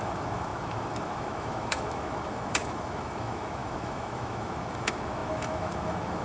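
Snowmaking guns on a ski slope hissing steadily in the distance. A few sharp clicks stand out, about one and a half, two and a half and four and a half seconds in.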